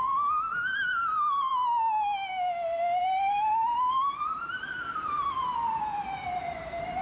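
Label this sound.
siren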